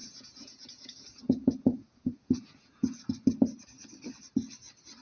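Marker pen writing on a whiteboard: a quick, irregular run of short strokes and taps as a line of words is written out.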